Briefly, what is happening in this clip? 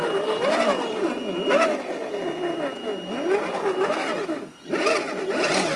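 Electric motors and geared drivetrains of 1/10-scale RC crawler trucks whining under hard throttle while their tyres spin and spray sand and gravel on a steep hill climb.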